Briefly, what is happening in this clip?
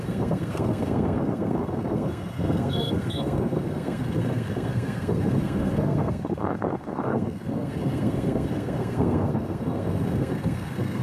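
Wind blowing across a phone's microphone while the person holding it runs: a loud, uneven rushing noise.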